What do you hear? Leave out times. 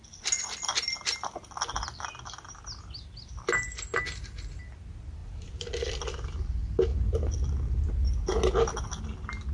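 Dry cat kibble rattling in a clear plastic jar and spilling into feeding bowls in several short bursts, with small clinks.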